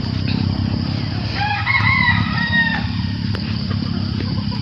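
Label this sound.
rooster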